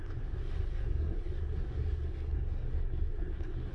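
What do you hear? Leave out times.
Strong storm wind and heavy rain, heard as a steady low rumble with an even hiss above it.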